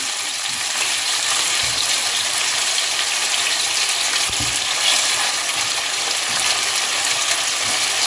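Starch-dusted strips of beef searing in oil in a nonstick frying pan, a steady sizzle, with a few faint knocks as the strips are turned with a utensil.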